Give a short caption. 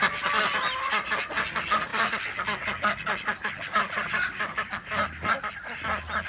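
A flock of ducks quacking at feeding time, many overlapping calls in quick succession.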